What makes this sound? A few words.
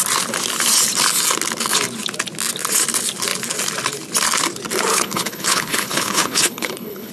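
foil wrapper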